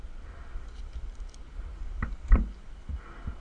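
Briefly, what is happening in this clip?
Gloved hands handling a climbing rope around a Japanese cedar trunk: rope and gloves rubbing and knocking against the bark.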